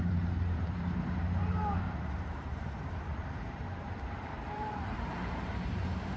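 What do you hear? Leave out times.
Road traffic on a multi-lane road.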